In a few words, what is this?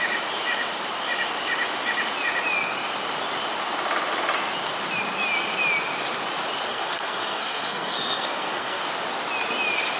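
chickadee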